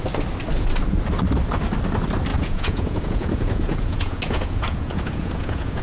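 Hand tools clicking and tapping on metal engine parts under the hood: a run of irregular light clicks and knocks, with a duller handling bump about a second in.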